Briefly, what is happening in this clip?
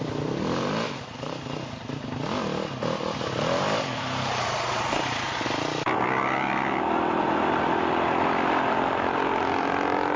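Dirt bike engines revving and passing close by, with pitch rising and falling with the throttle.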